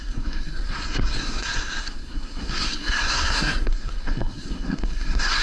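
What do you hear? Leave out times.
Skis running and scraping over groomed snow, with wind rumbling on the microphone.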